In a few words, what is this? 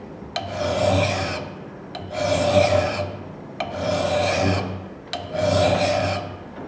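file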